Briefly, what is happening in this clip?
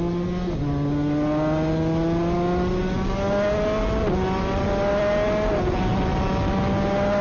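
A 250cc twin-cylinder two-stroke superkart engine heard onboard.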